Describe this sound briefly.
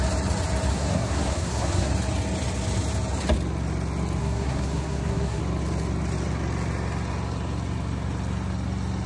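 Mitsubishi rice combine harvester running steadily at work, a low engine drone.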